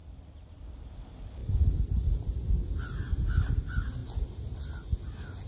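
Wind buffeting the microphone in gusts, with a steady high insect buzz behind it. From about halfway in, a bird gives a series of short calls, about two a second.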